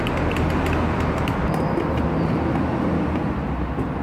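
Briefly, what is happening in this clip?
Steady low background rumble.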